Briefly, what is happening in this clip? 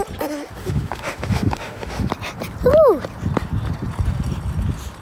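Walking footsteps and knocks from handling a phone: irregular taps with low rumbling.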